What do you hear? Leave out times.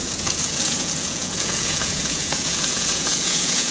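Marinated quail sizzling on a barbecue grill: a steady sizzle with small scattered pops.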